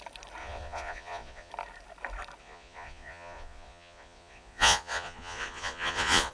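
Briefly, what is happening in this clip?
Underwater water noise picked up by a camera on a speargun during a spearfishing dive.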